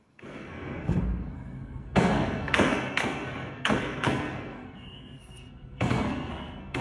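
Gunshots in an armed street clash: about seven single shots at uneven intervals, each trailing off in an echo, over a steady background hiss.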